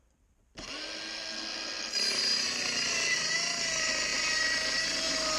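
Worx compact circular saw running and cutting through a laminated chipboard panel. It is a steady, high motor whine that starts about a second in and grows louder about two seconds in as the blade bites, its pitch sagging slightly under the load.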